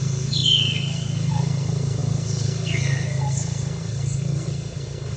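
Infant long-tailed macaque crying: two high squeals that fall in pitch, about two seconds apart, with faint short chirps around them. A steady low hum runs underneath.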